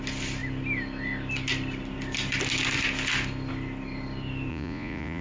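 A table knife scraping through soft butter and clicking against a bowl as the butter is cut and pushed into it. There is a short scrape near the start and a flurry of quick clicks and scrapes in the middle, over a low steady hum.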